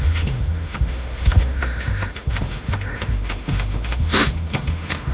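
An old transmission dipstick poked into the tubes of a radiator core to clear blockages: light, irregular metal ticks and scrapes, with one sharper scrape about four seconds in.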